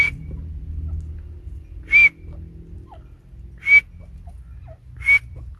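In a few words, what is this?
francolin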